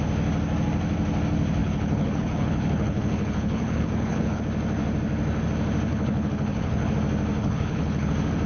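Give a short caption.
A motorboat's engine running steadily as the boat cruises along, a loud, even low drone.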